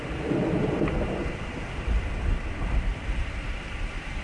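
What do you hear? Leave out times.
Thunder rumbling over a steady background hiss.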